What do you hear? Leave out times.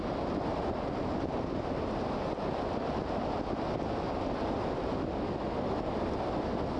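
Steady road noise of a car driving: a constant rush of tyres and wind.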